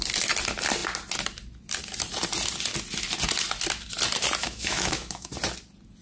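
Plastic wrapper of a baseball card pack being torn open and crinkled by hand, in a dense run of crackles that stops near the end.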